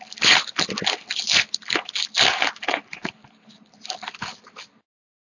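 Clear plastic wrapper of a hockey card pack crinkling and crackling as it is torn open and the cards are slid out, in a run of irregular sharp crackles that stops abruptly about four and a half seconds in.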